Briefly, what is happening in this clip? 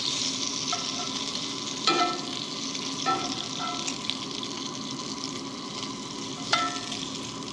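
Bacon sizzling steadily in a cast-iron skillet on a propane camp stove. A handful of short metal clinks ring out as tongs and a spatula turn the strips against the pan.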